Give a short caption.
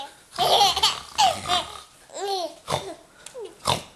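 Infant laughing in a string of short, breathy bursts and squeals, mixed with a man's playful silly noises.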